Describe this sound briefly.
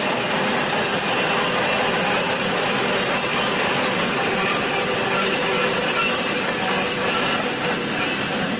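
A passenger train hauled by Czech-built ČKD T669 diesel locomotives running along the line, with a steady engine drone and the clatter of wheels on the rails.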